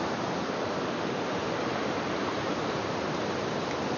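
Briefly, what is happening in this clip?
Steady rushing water, an even, unbroken roar that holds level throughout.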